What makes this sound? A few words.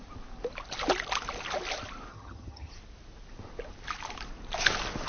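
fish splashing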